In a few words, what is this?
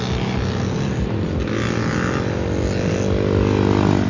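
dirt bike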